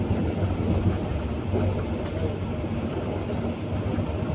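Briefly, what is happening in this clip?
Steady low rumble of a bus on the move, heard from inside the cabin: engine and road noise.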